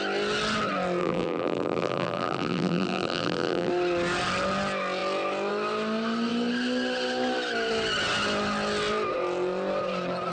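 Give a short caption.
A car doing a burnout in a pit: the engine is held at high revs, its pitch rising and falling, while the tires squeal continuously.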